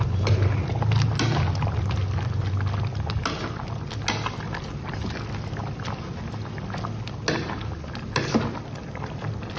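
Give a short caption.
Soup being stirred with a metal ladle in an aluminium pot: liquid sloshing over a low steady rumble, with about five sharp clinks of the ladle against the pot.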